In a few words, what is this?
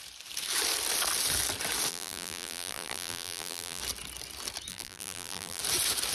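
plastic wrap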